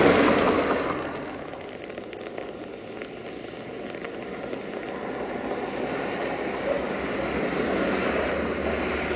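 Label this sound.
train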